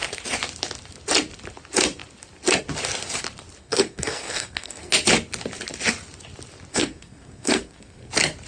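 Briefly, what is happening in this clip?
Hands squeezing and stretching glossy slime.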